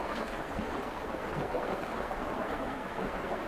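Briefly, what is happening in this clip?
Gentle sea waves washing onto a gravel beach.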